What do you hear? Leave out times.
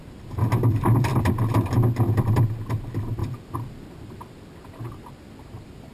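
Light knocks and clatter of handling on a small fishing boat's deck, over faint water moving against the hull.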